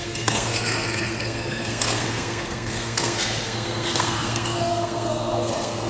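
Badminton rackets striking a shuttlecock in a rally, five sharp hits about a second or so apart, echoing in a large hall, with a steady low hum underneath.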